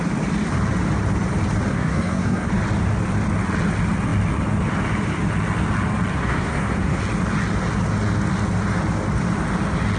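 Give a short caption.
Navy Sea King helicopter running on the ground, its turbine engines and rotor making a loud, steady din.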